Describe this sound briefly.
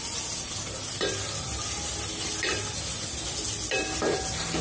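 Wooden spatula stirring a frying masala in a metal pot, knocking against the pot now and then over a light sizzle.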